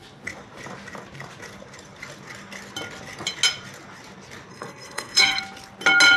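Melted chocolate being scraped out of a glass mixing bowl with a spatula into another glass bowl: soft scraping and small ticks, then two clinks of glass that ring out briefly, a little less than a second apart near the end.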